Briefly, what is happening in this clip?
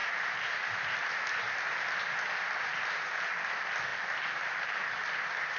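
A large crowd giving a standing ovation.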